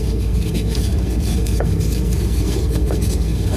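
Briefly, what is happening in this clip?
Nylon seatbelt webbing rustling and sliding through a plastic buckle as it is threaded by hand, with a few faint clicks of the buckle, over a steady low background hum.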